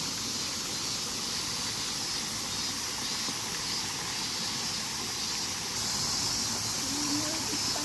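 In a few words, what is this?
flowing water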